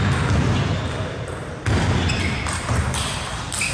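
Table tennis ball in play: light clicks off bats and table from about halfway through, over three dull thuds roughly two seconds apart.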